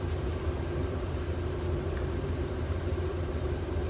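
Steady low machine hum with no other sound standing out.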